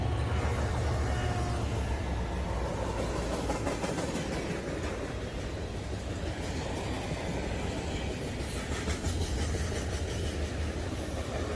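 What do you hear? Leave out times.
Freight train passing at close range.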